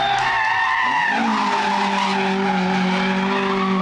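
Rally car engine under load. The revs drop briefly about a second in, then pick up again and hold steady as the car drives on.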